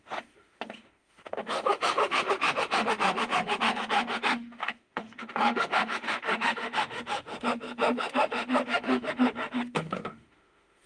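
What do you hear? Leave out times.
A length of PVC pipe being sawn through by hand.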